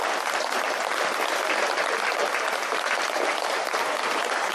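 Many people clapping steadily: a dense, even applause.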